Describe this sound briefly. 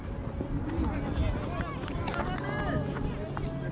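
Indistinct shouting from footballers across an open grass pitch during play.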